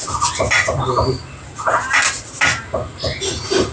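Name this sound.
grater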